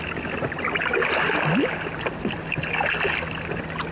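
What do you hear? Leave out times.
Paddle strokes in calm lake water from a Gumotex Baraka inflatable canoe.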